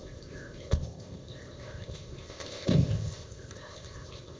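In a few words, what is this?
knock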